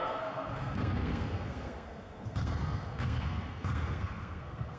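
A ball bouncing on a gym floor: four dull thuds at uneven spacing, echoing in a large hall.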